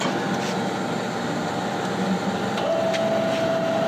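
Deckel FP4M universal milling machine running with a steady hum, with a few sharp clicks of its levers being moved. About three seconds in, a click and then a steady whine starts as the table power feed engages.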